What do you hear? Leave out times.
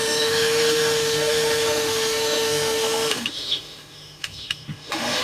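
Small electric motor of a handmade wooden RC boat whining steadily.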